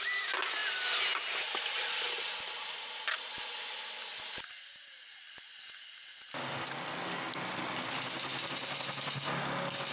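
Paper tissue rubbed in quick back-and-forth strokes over a freshly salt-water-etched steel blade, wiping off the etching residue, in two runs near the end. Before that, lighter scraping and rustling as the masking and wet pad are handled.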